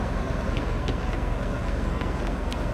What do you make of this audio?
Soundscapes > Urban
field recording of the postboat being hoisted ashore